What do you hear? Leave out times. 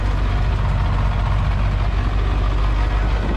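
MTZ tractor's diesel engine running steadily, heard from inside the cab, with a deep rumble and a note that shifts slightly a few times.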